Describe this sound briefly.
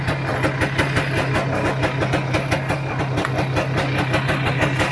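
Vintage Ski-Doo snowmobile's two-stroke engine running at low speed with a pulsing beat.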